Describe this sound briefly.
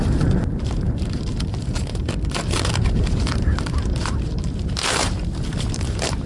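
Flexible foil heater duct crinkling and crackling as it is handled and fitted to a portable diesel heater.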